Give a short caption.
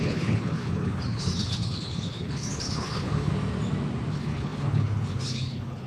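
Canaries giving short high chirps in a few separate bursts, over a low steady hum.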